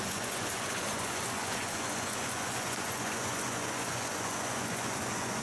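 Steady outdoor evening ambience: an even hiss with faint insect trilling, a high steady insect note growing clearer near the end.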